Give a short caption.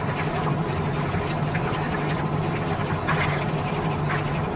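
Wooden spoon stirring semolina into simmering sugar syrup in a non-stick wok, faintly scraping against the pan, with small scattered clicks over a low steady hum.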